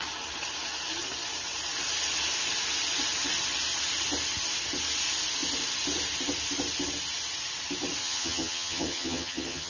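Ground tomato paste sizzling in hot sesame oil in a kadai, freshly poured in and stirred with a wooden spatula, which gives repeated scraping strokes over the steady sizzle in the second half.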